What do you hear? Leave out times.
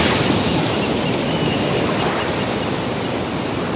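Atlantic surf breaking and washing up the beach in a steady rush.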